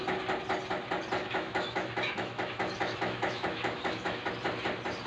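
Beaten-rice (poha) mill running: its heavy wheel turns in the metal pan, beating roasted paddy into flakes, with an even beat about four times a second over a steady hum.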